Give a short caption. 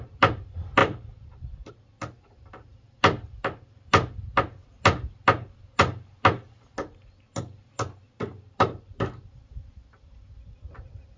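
Hammer driving nails into wooden boards.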